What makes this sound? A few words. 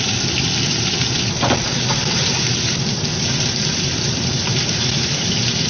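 frying food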